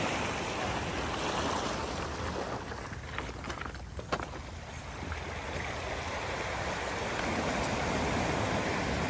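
Small surf washing over a cobblestone beach: a steady rush of water on stones that eases briefly about halfway through, where a few sharp clicks stand out.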